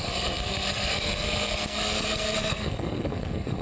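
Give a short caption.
Honda CB600F Hornet's inline-four engine running at road speed under wind and road rush. Its steady note climbs.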